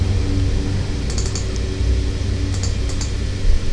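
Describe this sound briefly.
A few short, faint computer mouse clicks.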